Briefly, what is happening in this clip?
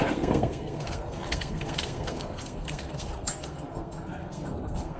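Irregular light clicks of a dog's claws on pavement as it trots beside a moving bicycle, over a steady low rumble of tyres and wind on the microphone.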